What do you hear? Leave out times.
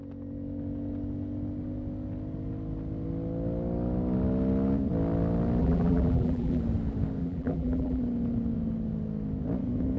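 Aprilia Dorsoduro 900's 90-degree V-twin through Dominator HP1 twin underseat mufflers, accelerating hard through the gears: the revs climb and drop sharply at each quick upshift.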